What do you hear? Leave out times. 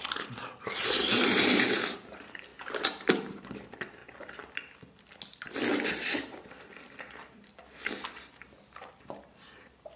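Close-miked eating: chewing soft, gelatinous braised pig's trotter skin and rice, with wet mouth noises in short bursts and chopsticks clicking against a porcelain bowl now and then.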